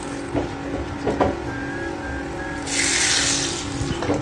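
A wooden pestle knocking and scraping in a clay mortar of crushed chilli sambal. About three seconds in there is a short burst of hissing, as the hot frying oil sizzles on the sambal.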